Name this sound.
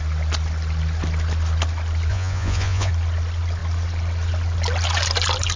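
hum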